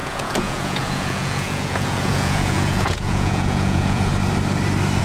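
A car engine idling with a steady low hum. A few short clicks from the door handle and latch come near the start, and a car door slams shut about three seconds in.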